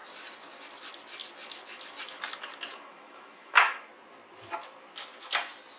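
Small brush scrubbing the solder side of a circuit board with isopropyl alcohol in quick, rasping strokes, cleaning off flux after soldering. It stops about two and a half seconds in, followed by a few sharp knocks, the loudest about three and a half seconds in. Near the end a handheld electric blower starts with a steady whir and a faint high whine.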